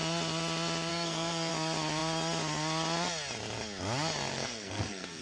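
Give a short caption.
Chainsaw cutting a felling notch into a tree trunk, revving up and easing off again and again.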